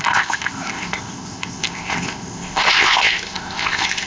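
Small hooked fish splashing and thrashing at the water's surface close to the bank as it is reeled in. The splashing comes in short bursts, one about a third of a second in and a longer one around three seconds in.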